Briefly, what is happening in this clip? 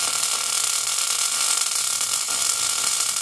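Wire-feed welder arc crackling steadily as a steel plate is welded onto the underside of a Ford 9-inch axle housing.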